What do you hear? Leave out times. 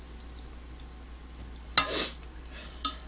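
Eating instant ramen from a metal pot.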